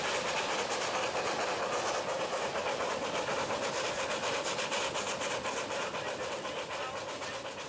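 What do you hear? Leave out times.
Small 381 mm-gauge park-railway steam locomotive running along its track, with steady wheel-on-rail running noise.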